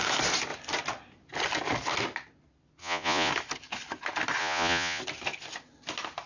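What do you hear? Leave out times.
Plastic mailing bag crinkling and tearing as it is opened by hand, with a paper sheet rustling, in irregular bursts separated by short pauses.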